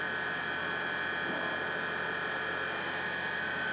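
CNC lathe pre-drilling a hole in a part spinning fast in the chuck under coolant spray: a steady high whine over a hiss.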